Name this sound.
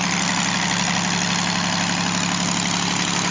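airplane engine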